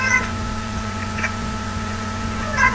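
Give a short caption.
Tabby cat meowing.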